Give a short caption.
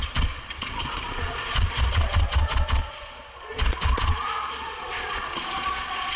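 Movement and handling noise on a body-worn GoPro.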